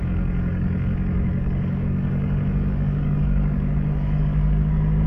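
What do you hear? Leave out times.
Motor vehicle engine running with a steady low rumble.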